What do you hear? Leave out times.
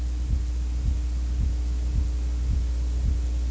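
Steady low electrical hum with a faint higher tone and a soft, evenly repeating pulse, with no game or crowd sound.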